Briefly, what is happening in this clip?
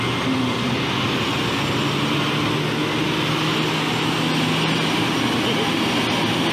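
Large mining haul truck's diesel engine running steadily, a loud even noise with a low hum underneath.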